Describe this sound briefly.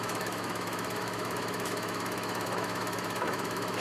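Film projector running: a steady mechanical whir and hum from the motor and film mechanism.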